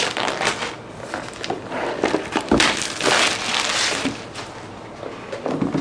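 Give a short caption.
Plastic shrink-wrap being peeled off a new laptop box and crumpled: crinkling and crackling in uneven bursts.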